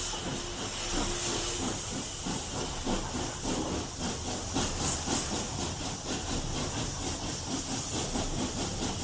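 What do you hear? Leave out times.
Steam locomotive hissing steam.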